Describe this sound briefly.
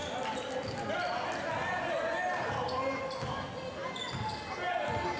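Basketball game in a gymnasium: background voices of players and spectators talking and calling out, with a basketball bouncing on the hardwood court, echoing in the large hall.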